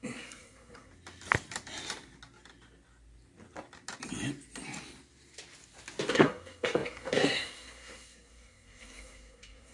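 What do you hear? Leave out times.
Rustling of ripstop nylon kite sails and small clicks and knocks of bamboo spars as the sails are pushed down onto the frame by hand.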